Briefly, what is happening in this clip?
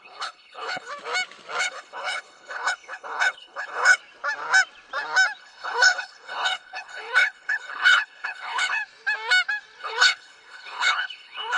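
A flock of geese honking: many rapid, overlapping honks.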